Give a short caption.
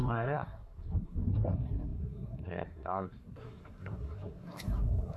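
Wind buffeting the microphone on an open boat, a low uneven rumble.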